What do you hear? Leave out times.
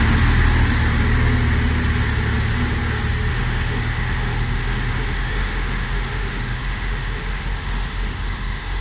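Six-wheel dump truck's diesel engine running as the truck passes close by and pulls away along a dirt track, the sound fading steadily.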